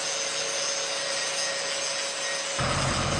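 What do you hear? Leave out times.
Electric angle grinder grinding a steel bar, a steady whine over grinding hiss.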